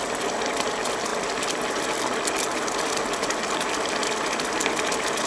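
Bolognese sauce of minced beef and canned tomatoes sizzling and spattering in a hot frying pan, a dense steady crackle, as the tomato liquid boils off in steam.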